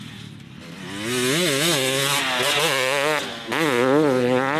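Husqvarna TC 250 single-cylinder two-stroke dirt bike engine revving hard, its pitch wavering up and down with the throttle. It gets loud about a second in and drops off briefly about three and a half seconds in before pulling again.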